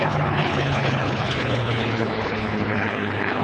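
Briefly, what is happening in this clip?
A formation of many Spitfires flying past, their piston engines running together at a steady loud level. Several overlapping engine notes rise and fall in pitch as the aircraft pass.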